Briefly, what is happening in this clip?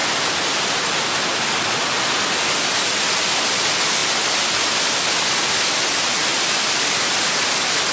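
Loud, steady rush of a large waterfall's falling water.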